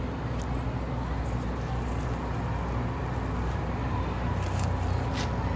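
Steady low mechanical hum, like an engine running nearby, over outdoor street noise, with a few short clicks, the clearest more than halfway through.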